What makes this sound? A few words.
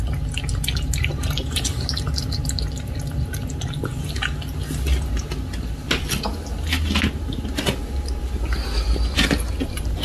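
cat eating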